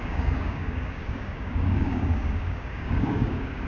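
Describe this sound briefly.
City street traffic rumbling as vehicles pass.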